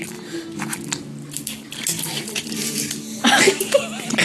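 Peanut shells crunching and crackling as a pet noses through and bites at a pile of peanuts in a plastic bowl, with scattered sharp clicks that get louder about three and a half seconds in.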